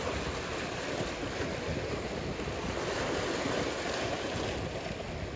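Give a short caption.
Ocean surf.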